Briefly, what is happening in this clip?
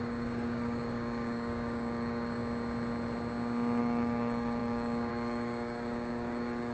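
Electric motor and pusher propeller of a Mini Talon FPV plane droning at a steady pitch in cruise, heard through the onboard camera, over a hiss of airflow.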